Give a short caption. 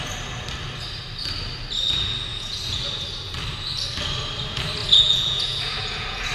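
Basketball game on a hardwood court: the ball bouncing, sneakers squeaking on the floor several times, and players' voices calling out.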